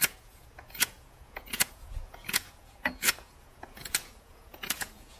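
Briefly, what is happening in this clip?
Joker Nessmuk bushcraft knife whittling a point on a wooden stick.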